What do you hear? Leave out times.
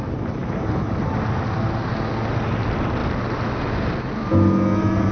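Single-cylinder two-stroke engine of a 1991 Yamaha TZR125 running under way, mixed with wind and road noise.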